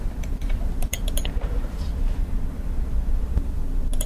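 A few computer mouse clicks, a quick cluster about a second in and two more near the end, over a steady low hum.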